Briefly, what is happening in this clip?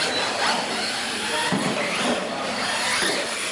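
Losi LMT radio-controlled monster trucks racing, their brushless electric motors whining up and down in pitch as they accelerate and ease off. Their tyres scrub on the floor and they knock against the ramps a few times as they jump.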